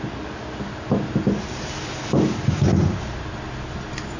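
Knocks and clunks of a small aluminium motorcycle cylinder head being handled on a wooden workbench while a valve is fitted into its oiled guide. A few light knocks come about a second in, then louder clunks around two and three seconds.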